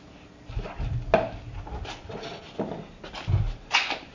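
Irregular sharp metallic clicks and clinks of lead jigs and metal tools being handled at a lead-pouring bench. The loudest comes about one and a half seconds in and another near the end, with a low rumble in the first half.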